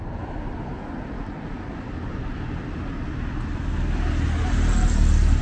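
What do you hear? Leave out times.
Road traffic on a busy city road, cars passing one after another.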